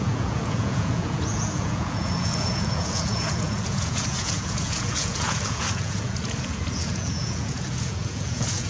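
Wind buffeting the microphone as a steady low rumble, with a few short, thin high chirps and a run of light crackles from dry leaves in the middle.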